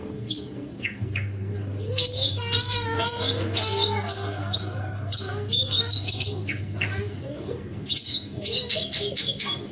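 Caged long-tailed shrike singing: rapid runs of short, sharp, high chattering notes in bursts, loudest about one and a half to three and a half seconds in and again near the end. A faint low hum runs under the middle of it.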